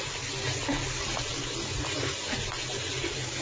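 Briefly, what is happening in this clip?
Bathwater in a filled tub: a steady watery hiss with a few small drips and splashes.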